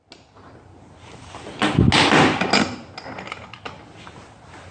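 A handful of metal clunks and rattles about two seconds in, then faint clicks, from the gear puller and vise grips being worked on the GY6 scooter crankcase as the kickstart gear comes off the crankshaft.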